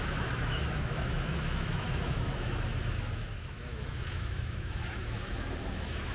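A heavy engine running steadily at idle: a continuous low rumble with no rise or fall in speed.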